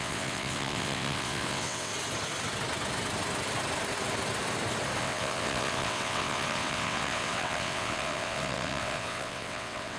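Diesel railcar train rolling past close by and pulling away, a steady mix of engine noise and wheels on the rails that eases slightly near the end.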